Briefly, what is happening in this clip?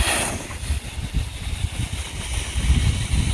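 Two sharp clicks.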